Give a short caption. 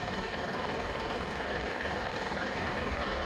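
Czech Class 162 electric locomotive drawing a passenger train away from a station and approaching: a steady hum with several held whining tones, growing louder throughout.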